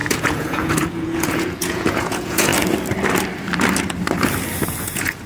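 Footsteps crunching on a loose gravel and stone trail, several people walking uphill at an uneven pace.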